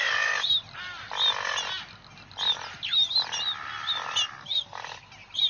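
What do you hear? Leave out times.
Great frigatebird colony at close range: males' low warbling display calls and harsher calls, over a steady run of rapid high cheeps from a Galapagos mockingbird.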